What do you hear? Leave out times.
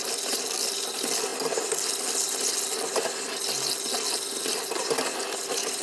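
Kitchen faucet spraying a steady stream into a stainless steel sink while rubber-gloved hands rub and rinse under it. A few sharp knocks against the sink come through.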